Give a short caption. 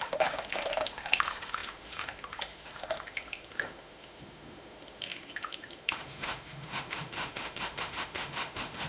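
Wire whisk stirring batter in a glass bowl.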